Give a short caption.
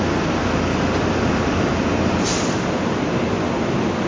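A train running on rails, a steady loud rumble and rush of noise.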